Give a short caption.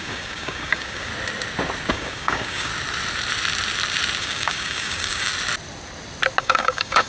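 Sliced mushrooms frying in a small skillet over a campfire: a steady sizzle with scattered pops and the scrape of a wooden spatula stirring.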